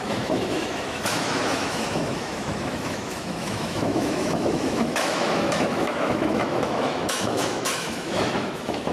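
Clanking and knocking of a livestock trailer's gate and ramp as the gate inside is swung open, with cattle hooves clattering on the ramp as the animals come off near the end.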